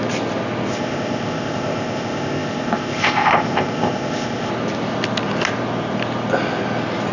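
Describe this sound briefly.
Light metallic clinks and clanks as a new steering knuckle with hub and splash shield is handled and fitted onto the suspension.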